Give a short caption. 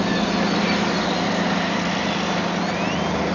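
Steady drone of a heavy vehicle engine running, over a noisy outdoor background with a few faint high chirps.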